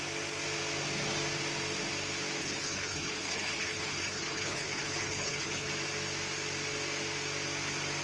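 Hydraulic excavator's diesel engine running at a steady hum, heard from inside the operator's cab.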